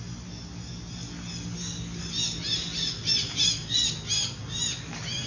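A rapid series of about ten high-pitched squawking animal calls, roughly three a second, starting about one and a half seconds in and stopping shortly before the end, over a steady low hum.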